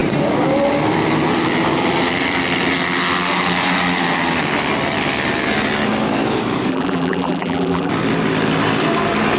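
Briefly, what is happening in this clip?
Flat-track racing motorcycles running at race speed on a dirt oval. The engine notes rise and fall in pitch as the riders throttle through the turn and down the straight.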